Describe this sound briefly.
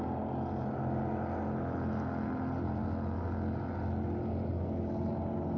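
Motorboat engines running steadily, their pitch shifting slightly now and then.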